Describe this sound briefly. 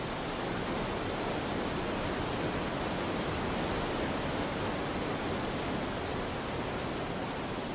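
Rushing floodwater of the Yellow River's Hukou Waterfall.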